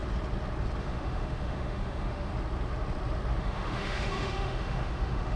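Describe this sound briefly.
Suzuki Carry Futura 1.0-litre engine and road noise as the pickup cruises, a steady low drone.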